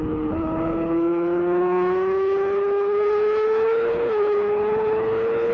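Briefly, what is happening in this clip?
2007 Yamaha R6's inline-four engine at high revs, pitch climbing under acceleration and dropping sharply at each upshift.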